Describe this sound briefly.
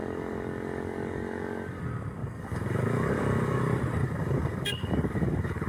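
KTM RC 200 single-cylinder engine running at steady cruising revs, heard from the rider's seat.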